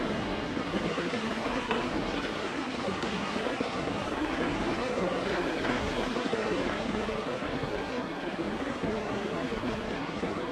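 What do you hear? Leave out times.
Shallow river rapids rushing steadily over rocks.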